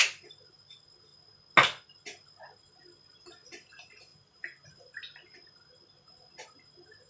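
A green-capped sauce bottle handled and shaken over a pan: two sharp clicks about a second and a half apart, then faint scattered ticks and small clinks.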